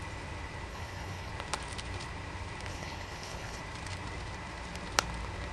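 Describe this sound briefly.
Budgerigar nibbling and tearing at leafy greens with its beak: soft crackling and rustling.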